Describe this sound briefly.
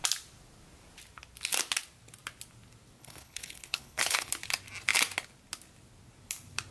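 Clear plastic bags around foam squishy toys crinkling as hands hold and turn them: irregular crackles that come in short clusters.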